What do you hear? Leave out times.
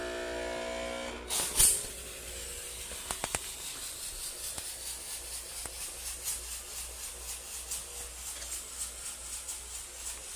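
700 W fog machine running.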